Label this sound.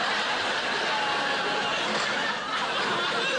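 audience laughter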